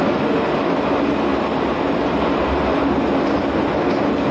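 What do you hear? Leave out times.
Izu-Hakone Railway Sunzu Line electric train running along the line, heard from inside its cab.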